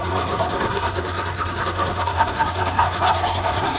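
A colored pencil scratching across paper in quick, continuous strokes as shading is cross-hatched and blended.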